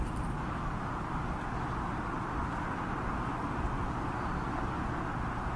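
Steady background hum of distant road traffic, a low rumble with a hiss that stays even throughout.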